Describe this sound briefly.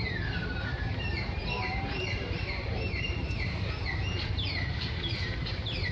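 Birds chirping.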